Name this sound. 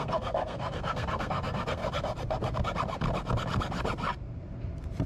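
file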